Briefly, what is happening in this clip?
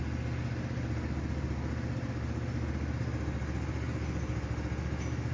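An engine idling steadily, with a few clicks over it.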